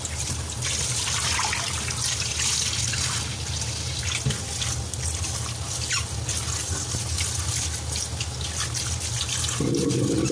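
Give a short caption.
Tap water trickling into a stainless steel pot in a kitchen sink while hands rub and rinse soaked dried sea cucumbers, with small splashes throughout.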